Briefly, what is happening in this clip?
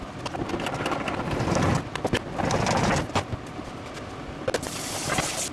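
Kitchen handling noises: scattered clicks and clatter of dishes and utensils over a steady hiss.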